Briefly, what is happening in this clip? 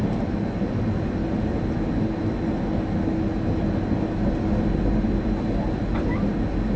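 Train running along the track heard from the driver's cab.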